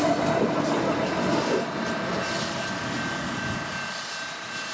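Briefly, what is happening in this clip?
Diesel locomotives of a CSX freight passing close.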